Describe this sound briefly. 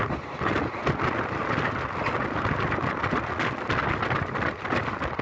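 Express passenger train running along the track, heard from on board: a steady rumble and rattle with irregular clacks from the wheels over the rails.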